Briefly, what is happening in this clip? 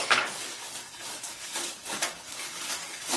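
Plastic packaging crinkling and tearing as a pair of welding gloves is unwrapped.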